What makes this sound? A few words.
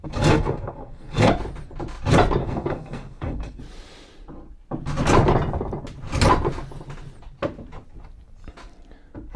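draw knife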